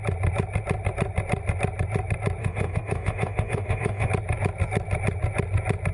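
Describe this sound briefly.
A motor heard through the water, running steadily with a rapid, even pulsing.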